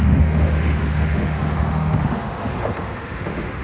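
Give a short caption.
Road traffic driving across a railroad crossing.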